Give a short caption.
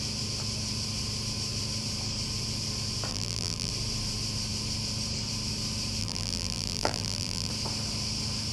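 Cicadas droning steadily in high summer, with a steady low hum underneath and a few sharp snaps.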